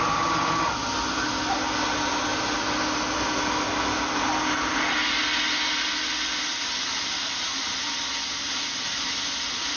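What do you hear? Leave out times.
Self-converted RF45 CNC mill cutting panels into a 1911 pistol slide with a small end mill, under a steady loud hiss from the air nozzle blowing on the cutter and a low steady hum.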